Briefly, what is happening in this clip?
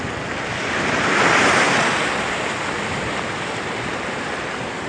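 Ocean surf breaking and washing in.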